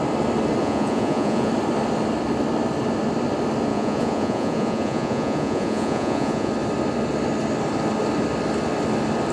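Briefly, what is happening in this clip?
Cabin noise of an Airbus A320 climbing after takeoff: the jet engines running at climb power heard from inside, a steady rushing noise with a faint hum underneath.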